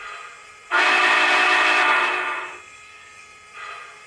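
Sound system of an MTH HO-scale Union Pacific Big Boy model locomotive sounding its steam whistle: one long blast about a second in, lasting nearly two seconds, with a brief fainter sound shortly before and another near the end, over a faint steady background of the standing engine.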